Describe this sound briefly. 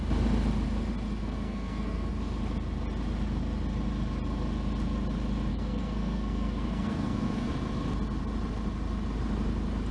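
The Jeanneau Aquila sailing yacht's engine running at a steady speed as the boat motors slowly.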